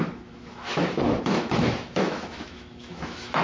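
Rapid hits of practice swords in double-sword sparring, striking each other, a shield and the fighters, about nine sharp strikes in quick clusters of two to four.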